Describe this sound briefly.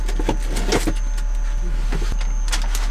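Cooking gear being handled by hand: a stainless steel pot knocked onto a camping gas stove, clinks, and the rustle of a food package, over a steady low hum.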